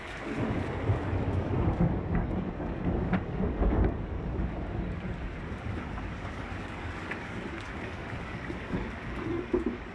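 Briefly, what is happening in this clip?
Steady rain during a thunderstorm.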